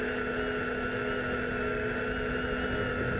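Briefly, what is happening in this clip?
DJI F550 Flamewheel hexacopter's brushless motors and propellers whining steadily in flight, picked up by the GoPro on the frame.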